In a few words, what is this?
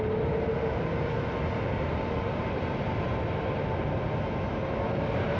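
jet engine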